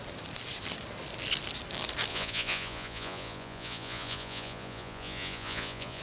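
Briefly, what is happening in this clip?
Knitting on circular needles while binding off: irregular scratchy rustling of yarn sliding over the needles and fingers, with small clicks of the needle tips.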